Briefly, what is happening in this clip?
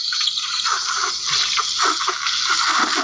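Steam wand of a stovetop espresso maker frothing milk in a stainless steel pitcher.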